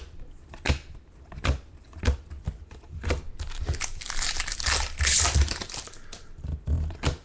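Thick chromium trading cards being handled and flipped, giving sharp clicks about once a second, with a longer stretch of plastic crinkling from about three to six seconds in.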